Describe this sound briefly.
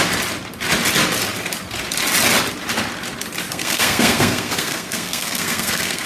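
Plastic courier mailer bag crinkling and rustling as it is handled and pulled open by hand, in irregular crackly bursts.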